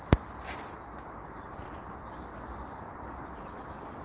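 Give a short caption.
A few sharp, separate knocks of a hatchet chopping a small piece of wood into a tooth shape.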